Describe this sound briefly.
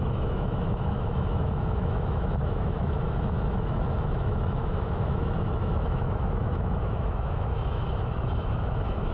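13 hp rental kart's single-cylinder four-stroke engine running continuously at racing speed, heard onboard.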